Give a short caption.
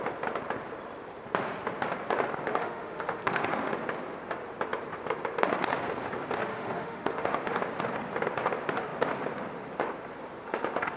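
Fireworks display.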